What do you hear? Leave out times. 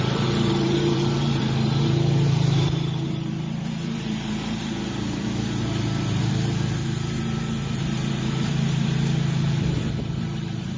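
Commercial walk-behind lawn mower's engine running steadily while cutting grass.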